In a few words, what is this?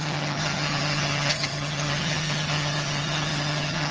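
engine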